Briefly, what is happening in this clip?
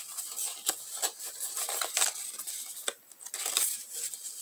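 Hands shuffling and handling stacks of paper bookmark cards and translucent cut-out frames: crisp papery rustles, flicks and light taps of card edges.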